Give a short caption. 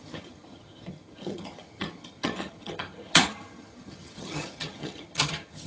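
Irregular knocks and clunks of plastic and metal vacuum parts being handled and fitted back together, a few ringing briefly.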